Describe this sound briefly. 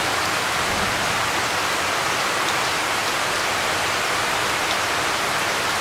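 Steady heavy rain falling.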